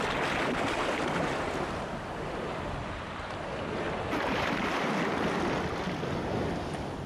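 Sea water splashing and washing around the camera at the surface, with small surf waves breaking. A louder rush of water starts suddenly a little past halfway and eases off toward the end.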